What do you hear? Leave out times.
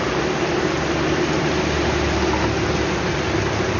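Steady rain falling, with a low steady hum underneath.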